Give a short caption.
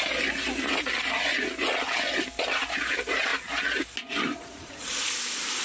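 Dried red chillies and ground spices frying in oil in a large iron kadai, stirred and scraped with a metal ladle.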